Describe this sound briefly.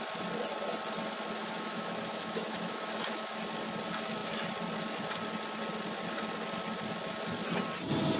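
CNC lathe turning a bar: steady spindle and cutting noise with a few faint steady high tones.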